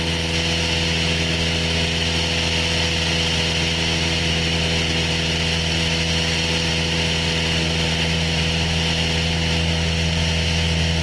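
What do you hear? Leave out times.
Cessna 182H's six-cylinder Continental O-470 engine and propeller running steadily in flight, heard from a camera mounted outside the cabin, with a steady engine drone under a rushing hiss.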